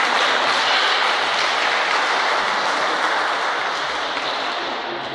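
Audience applauding, which swells quickly and then dies away gradually over the last few seconds.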